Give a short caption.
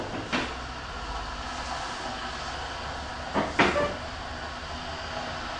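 Steady low rumble in a large hall, with a few short knocks and clatters.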